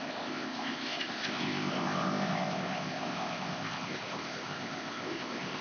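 One very short, high squeak from a baby macaque right at the start, over steady background noise.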